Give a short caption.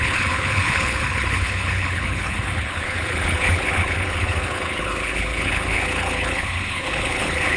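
Racing kart engine at speed, heard from onboard.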